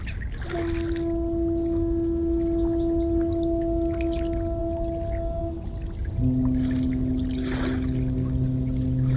Soundscapes > Nature
Another recording from one of my favourite places; down by the shore next to Southampton water, alongside the nature reserve. This time on a foggy morning. You can hear the waves, birds on the water, distant foghorns and occasional banging and crashing from the docks. There is also a mixed set of dock related background sounds, rumbling, humming, etc. A car drove past in the middle of the recording, so I edited it out. I think it still works as a record of what I heard. Recorded on a Zoom F3 with clippy mics.